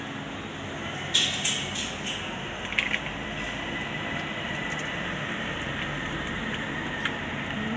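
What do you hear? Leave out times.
Hands handling a tractor's wiring harness and connectors: a few sharp clicks and rattles.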